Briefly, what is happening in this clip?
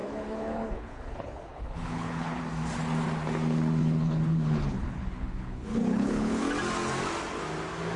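Sports cars accelerating hard away from a crossing one after another, among them an Audi R8 and two flat-six Porsches, a Boxster and a 911. Each engine rises in pitch with a short drop at every upshift.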